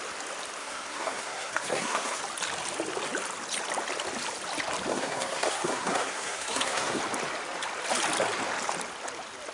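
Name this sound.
rushing water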